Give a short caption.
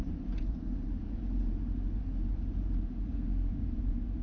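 Car's engine and road noise heard from inside the cabin while driving: a steady low rumble.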